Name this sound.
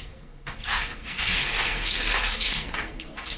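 handling noise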